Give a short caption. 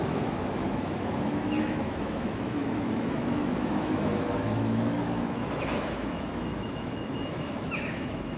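Loud, steady rumble of a passing vehicle.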